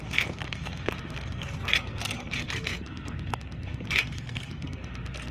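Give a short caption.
Boots of a marching flag escort striking a concrete surface.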